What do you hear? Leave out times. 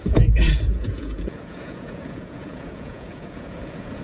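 Towel rubbing over wet hair and face.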